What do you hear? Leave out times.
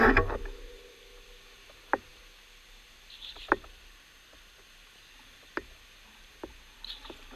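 Mountain bike rolling on hard-packed wet sand, heard from a bike-mounted camera: scattered clicks and rattles from the bike.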